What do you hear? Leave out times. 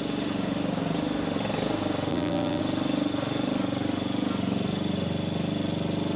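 Petrol rotary push lawn mower's engine running steadily while the mower is pushed through long grass.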